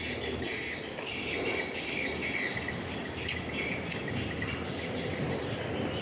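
Steady chirring of insects with birds chirping, faint, with two sharp clicks about halfway through.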